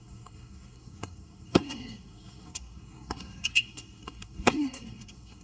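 Tennis rally on an outdoor hard court: the ball is struck by rackets and bounces off the court, sharp pops about every second and a half, each with a short falling ring. Fainter clicks of footsteps come in between.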